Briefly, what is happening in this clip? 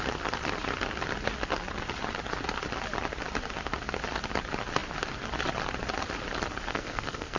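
Steady rain falling and pattering on surfaces.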